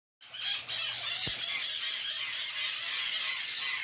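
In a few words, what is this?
parrots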